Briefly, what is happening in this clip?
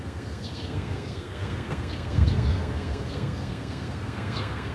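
Small birds chirping on and off over a steady low outdoor rumble.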